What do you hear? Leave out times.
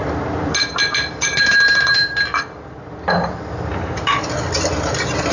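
Steel ladle stirring and scraping through thick milk and sago in a kadhai, mixing in sugar and crushed cardamom.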